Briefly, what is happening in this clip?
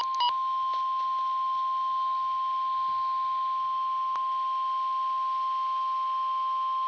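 Midland NOAA weather radio's speaker giving a few short beeps.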